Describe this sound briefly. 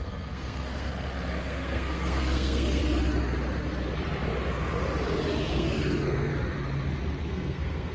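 Diesel engines of large farm tractors, John Deeres among them, running as they drive past one after another on a wet road, with tyre noise on the wet tarmac.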